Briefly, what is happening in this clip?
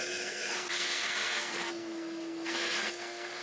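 Scattered clicks and taps of a hand tool working on metal.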